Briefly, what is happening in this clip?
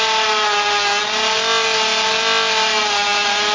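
Dremel rotary tool with a cut-off wheel whining at high speed as it cuts the acrylic aircraft canopy, its pitch wavering as the wheel bites.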